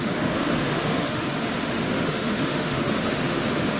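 Stream water rushing and churning over rocks in a steady, loud rush.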